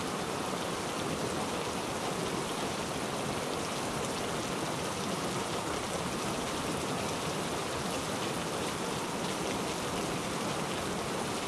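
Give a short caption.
Steady rain: an even hiss of falling water, flecked with small drop ticks, that does not change.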